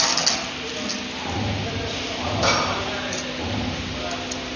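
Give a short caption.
Stainless steel test cups and small steel balls of a washing fastness tester clinking and knocking as they are handled: a string of sharp metal clinks over a steady hum.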